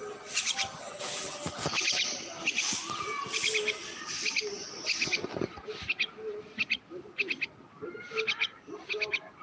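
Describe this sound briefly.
Young myna calling.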